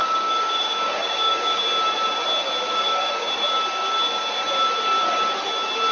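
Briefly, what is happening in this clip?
Two cordless stick vacuum cleaners, a Dibea F20 Max and a Prosenic P8 Max, running together at maximum power as they are pushed over carpet. Their motors give a steady high whine of several fixed pitches over a rush of sucked air.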